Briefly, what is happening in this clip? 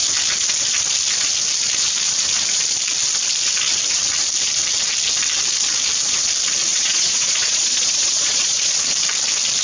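Rain falling steadily: an even hiss with a fine patter of individual drops through it.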